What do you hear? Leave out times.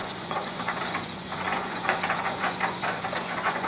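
Light clicking and clattering of hardware being handled.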